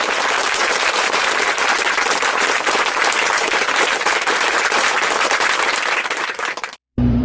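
Applause, many hands clapping steadily, which trails off and cuts out abruptly about six and a half seconds in.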